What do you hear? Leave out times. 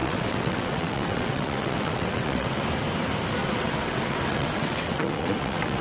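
Steady rumble and hiss of a ride car rolling along its track through a large indoor hall.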